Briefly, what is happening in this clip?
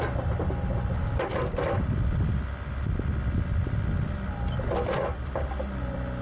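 Bobcat 435 compact excavator's Kubota V2003 four-cylinder turbo diesel running under load as the boom, stick and bucket work.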